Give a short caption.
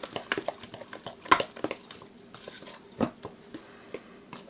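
A utensil stirring thick bread dough in a stainless steel mixing bowl, knocking and scraping against the bowl in quick irregular runs of strokes with short pauses, as flour is worked into the dough.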